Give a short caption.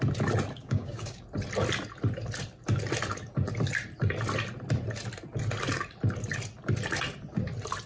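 Electrolux Turbo Compacta 7 kg (LTC07) top-loading washing machine agitating a load of bed linen in water, a steady rhythm of sloshing swishes as the agitator turns back and forth in the wash stage.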